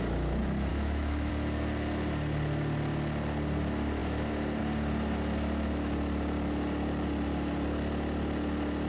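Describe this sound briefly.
The Subaru KX21 single-cylinder engine of a Mokai jet boat running steadily at full throttle, about 4380 RPM, while the boat is under way.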